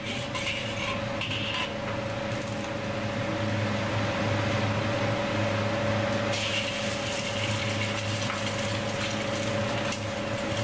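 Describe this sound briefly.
Eggs frying in hot oil in a wok, sizzling, with a metal ladle scraping and clinking against the wok.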